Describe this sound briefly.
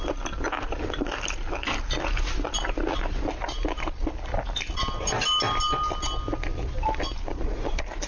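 Close-miked chewing and wet mouth sounds: many small clicks and smacks as curried mutton and rice are bitten and chewed, over a steady low hum.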